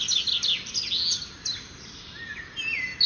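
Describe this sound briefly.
Several birds singing, with quick high chirps and rapid trills, over a steady low background noise.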